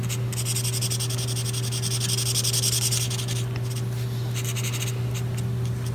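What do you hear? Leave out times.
Felt-tip marker nib rubbing across paper in runs of quick short strokes as a pale jade green L'emouchet Twin Marker colours in leaves, with brief pauses between runs. A steady low hum sits underneath.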